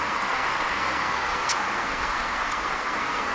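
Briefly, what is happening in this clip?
Tram running along its rails: a steady rolling rumble of wheels on track, with a low hum that comes and goes.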